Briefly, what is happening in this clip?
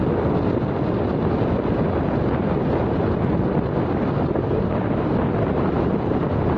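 Steady wind rush on the microphone of a moving motorcycle, with the engine and road noise underneath.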